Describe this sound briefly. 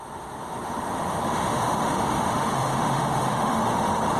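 Steady outdoor background hiss.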